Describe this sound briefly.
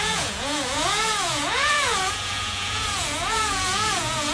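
Handheld grinder grinding down the hard molded edge of a foam seat cushion, its motor pitch swinging up and down over and over as it works.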